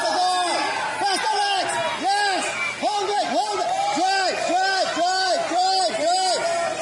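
A high-pitched voice shouting short calls over and over, about two a second, over crowd chatter: a spectator or coach yelling at a grappling match.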